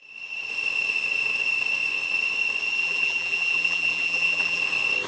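Milling machine running an end mill along the edge of a steel plate: a steady high whine with fainter overtones above it, over a hiss of cutting noise. The whine stops about five seconds in.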